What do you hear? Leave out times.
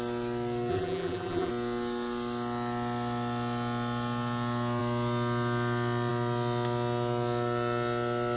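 A bank of electrical boxes humming from the mains: a steady, low electrical hum with a buzzy stack of overtones.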